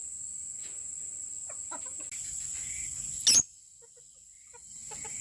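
Rural outdoor ambience: chickens clucking in short scattered calls over a steady high-pitched insect drone. A single sharp, very loud burst comes about three seconds in.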